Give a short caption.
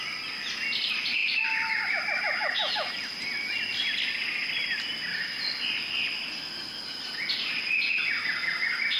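Many small birds chirping and trilling over a steady high-pitched whine.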